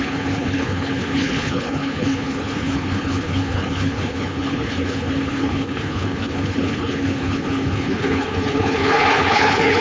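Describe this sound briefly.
Running noise heard inside a moving elevated metro train car: a steady rumble with a constant hum.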